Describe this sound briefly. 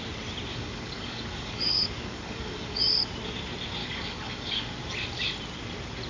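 Insects and birds in the bush.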